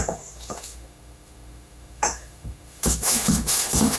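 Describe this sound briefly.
A metal mixing fork clinking and scraping against a stainless steel bowl while stirring buttermilk into biscuit mix.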